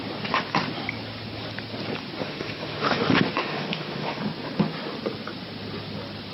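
Maltese and bulldog play-fighting: faint scuffling, taps and mouthing sounds, with a busier flurry about two and a half seconds in.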